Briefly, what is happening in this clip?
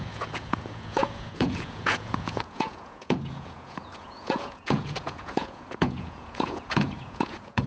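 Tennis ball rallied against a PROflex tennis backboard.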